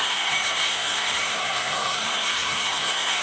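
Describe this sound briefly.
HO scale model freight train rolling by, a steady mechanical whir of the locomotive motors and the wheels running on the rails.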